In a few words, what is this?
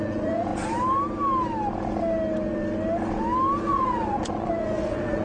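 police siren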